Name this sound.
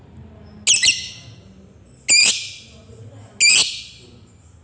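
lovebird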